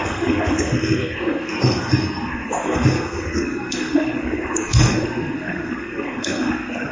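Scattered clicks of a computer keyboard and mouse being worked: several light clicks and one sharper click about four and a half seconds in, over a low steady hum.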